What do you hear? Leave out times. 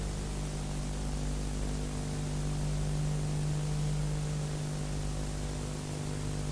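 Steady hiss with a low, constant electrical hum: the noise floor of an old film or tape transfer, with no distinct events.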